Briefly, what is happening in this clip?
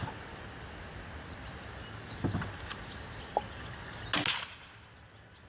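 Crossbow being handled and shot: scattered clicks and snaps, and a few loud sharp cracks of shots and bolts striking a carbon fiber plate.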